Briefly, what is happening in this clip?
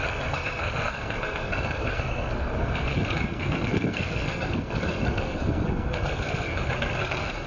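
Freight train of coal hopper cars rolling steadily past, the wheels clattering over the junction's crossing diamonds.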